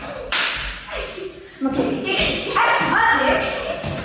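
A single sharp smack about half a second in, then a girl's loud voice calling out in drawn-out, pitched sounds.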